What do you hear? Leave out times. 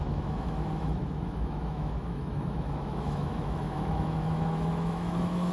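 Mazda Miata's four-cylinder engine heard from inside the cabin during a hard autocross run, its note climbing under throttle and dropping off several times as the driver accelerates, lifts and brakes through the cones.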